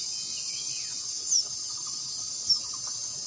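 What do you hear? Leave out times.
A steady, high insect chorus.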